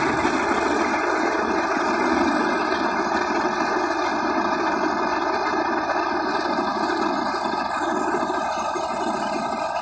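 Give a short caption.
Heavy tow truck's diesel engine idling steadily.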